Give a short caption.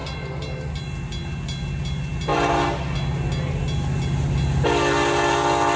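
Union Pacific diesel locomotive's air horn blowing the grade-crossing signal.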